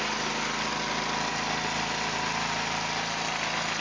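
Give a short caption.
Irregular clatter.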